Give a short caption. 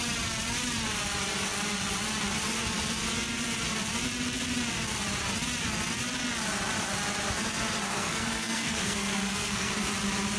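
Hexacopter drone's six propellers and motors whirring as it takes off and flies, the pitch wavering up and down as the rotors speed up and slow to steer.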